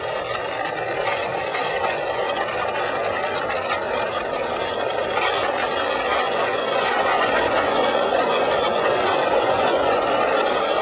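RipStik caster board wheels rolling over asphalt strewn with sand and salt: a steady gritty rumble with fine crackling through it, growing louder about halfway through.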